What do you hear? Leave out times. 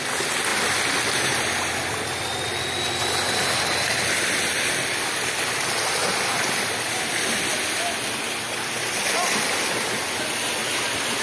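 Small sea waves washing against a rocky shore, a steady wash that swells and eases.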